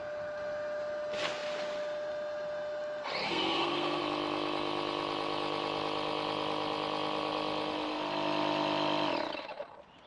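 Oak & Iron Wave Pro two-stage portable electric inflator pumping up an inflatable wing. It starts as a steady hum, then about three seconds in turns into a louder whine with several tones as it moves to its slower high-pressure stage. It cuts off about a second before the end, once the set pressure is reached.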